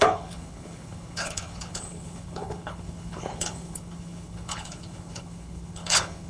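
Small metal clicks and clinks, scattered about once a second, as nuts and washers are taken off the studs of an aftermarket mesh grille's mounting brackets by hand and set down. The loudest click comes just after the start. A steady low hum runs underneath.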